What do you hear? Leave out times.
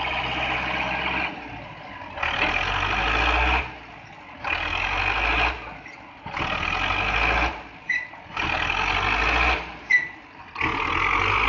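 Tractor diesel engine running hard under load as it pulls a trolley.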